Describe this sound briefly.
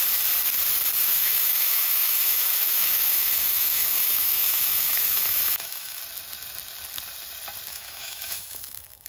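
Thin slices of wagyu beef sizzling steadily as they sear in a hot frying pan on a gas camping stove.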